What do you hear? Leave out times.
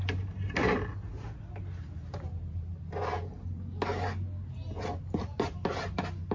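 A kitchen knife cutting green onions.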